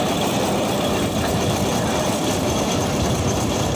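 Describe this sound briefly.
Engine of a truck-mounted borewell drilling rig running steadily and loudly while the rig works.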